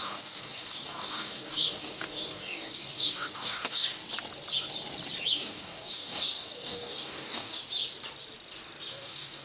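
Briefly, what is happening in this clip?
Small birds chirping over and over, mixed with short, crisp tearing clicks of a cow cropping grass close by.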